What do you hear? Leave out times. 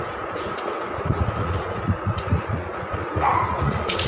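A cloth rubbing over a stainless steel range-hood baffle filter on a countertop.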